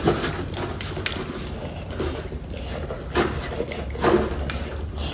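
A pit bull eating wet dog food: irregular wet chewing and smacking with short sharp clicks.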